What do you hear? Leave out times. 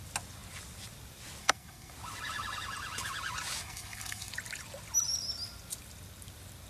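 A small fish splashing at the river surface as it is reeled in to the bank.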